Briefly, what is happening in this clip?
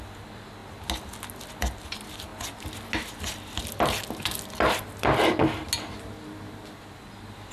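A metal spoon stirring and scraping a thick seasoning paste in a ceramic bowl, with scattered clinks of spoon on bowl.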